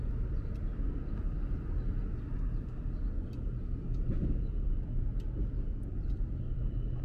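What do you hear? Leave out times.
City street traffic: a steady low rumble of cars and engines, with a steady hum underneath and a couple of brief knocks.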